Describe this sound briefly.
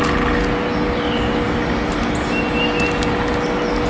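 Wild songbirds chirping and calling over a steady outdoor background hiss.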